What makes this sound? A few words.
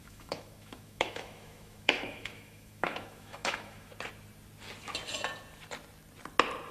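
footsteps and metal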